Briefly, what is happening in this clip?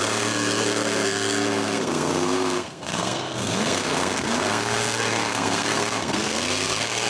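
Modified mud-bog truck engine revving hard at wide-open throttle while running through a mud pit. Its pitch rises and falls again and again, loud throughout.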